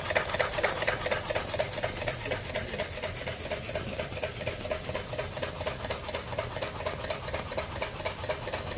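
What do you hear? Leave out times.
Homemade mini steam engine running at speed, its cylinder and connecting rods making a rapid, even, clattering rhythm.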